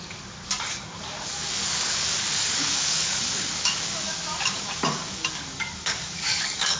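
Food sizzling on a teppanyaki steel griddle, the hiss swelling up about one and a half seconds in and easing off again, while a metal spatula scrapes and clicks against the hot plate several times, most sharply near the end.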